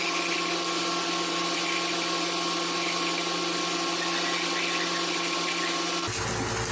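Steady faint hum and hiss of room tone, with a few steady tones and no distinct events.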